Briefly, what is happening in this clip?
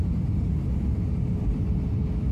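Jet airliner cabin noise heard from a window seat on descent: a steady low rumble of engines and airflow.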